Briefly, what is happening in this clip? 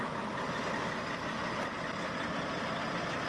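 Peterbilt semi truck's diesel engine running steadily at low speed, a loud continuous rumble with no revving.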